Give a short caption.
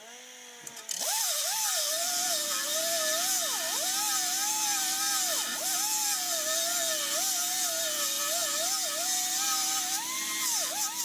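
Small pneumatic cut-off wheel cutting off a steel edge of a new 1971 Mustang upper control arm, a trim needed because that edge hits the body. Its whine wavers up and down in pitch as the disc bites.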